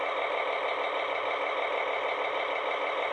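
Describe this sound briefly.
A custom 1/16-scale RC M35A2 6x6 wrecker truck running, giving a steady, unbroken truck-like engine drone that holds level throughout.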